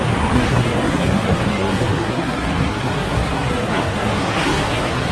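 Ocean surf breaking on a sandy beach and washing up the shore, a steady rush of water.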